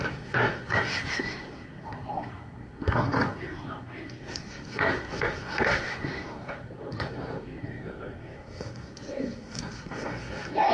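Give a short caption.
Knife cutting a cow's foot into rounds on a wooden cutting board: a series of sharp, irregular knocks as the blade meets the board and the cut pieces are set down in an aluminium tray.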